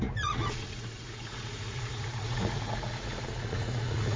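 Kitchen tap running into a ceramic bowl in a stainless steel sink, the water starting about half a second in after a brief squeak, over the steady low hum of a stove vent fan.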